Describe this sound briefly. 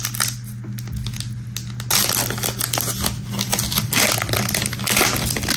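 Foil wrapper of a 2021-22 Donruss Basketball card pack crinkling and tearing under the fingers as a stubborn pack is picked at and ripped open.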